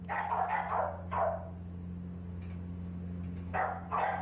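Small puppies yapping: a run of quick, high barks just after the start and another run near the end, over a steady low hum.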